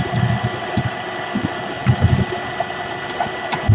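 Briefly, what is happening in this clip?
A handful of faint, scattered computer keyboard keystrokes and mouse clicks.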